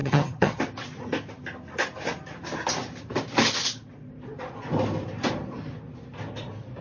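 Irregular knocks, clanks and rattles as an aluminium stepladder and a derailed sectional garage door's panel and track hardware are handled, with a brief louder scraping rush about three and a half seconds in.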